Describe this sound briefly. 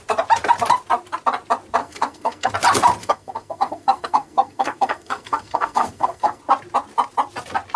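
Chickens clucking in a near-continuous stream of short, rapid clucks, with a few louder calls standing out.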